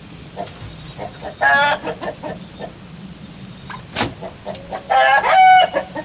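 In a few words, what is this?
chicken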